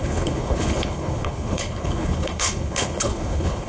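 Irregular sharp clicks from a torque wrench with a 6 mm bit turning the bolt-on axle of a mountain bike suspension fork, as it is tightened to 15 N·m. The loudest clicks come about two and a half to three seconds in.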